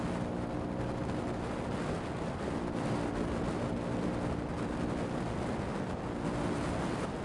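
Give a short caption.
Vespa scooter's swapped-in P200E 200cc two-stroke engine pulling under way, rising in pitch through the gears.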